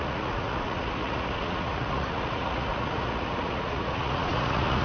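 A parked fire engine's diesel engine idling with a steady rumble, with a faint, rapid high-pitched pulsing over it that stops near the end.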